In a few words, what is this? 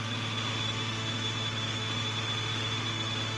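engine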